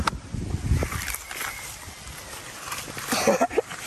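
Wind and handling rumble on the microphone, heaviest in the first second, then a lighter outdoor hiss with faint voices near the end.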